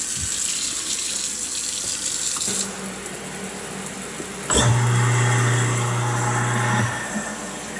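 Water running from a pull-down kitchen faucet into a stainless steel sink, changing from a solid stream to spray about three seconds in. Partway through, a loud steady low mechanical hum starts with a click and stops abruptly about two seconds later.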